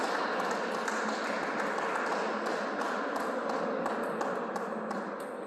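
Light, irregular clicks of table tennis balls in a sports hall, over a steady wash of noise that fades slowly toward the end.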